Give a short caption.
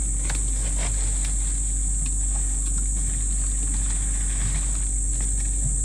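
An African elephant feeding on a bush, its pulling at the branches making scattered crackles and snaps of twigs and leaves. A steady high-pitched insect drone runs underneath.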